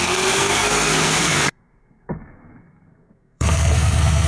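Car engine running in two short clips joined by hard cuts, with a brief near-quiet gap between them; the pitch rises slightly during the first clip.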